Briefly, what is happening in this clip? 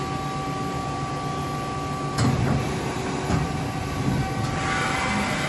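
Okuma V80R CNC vertical lathe moving: a few separate mechanical clunks.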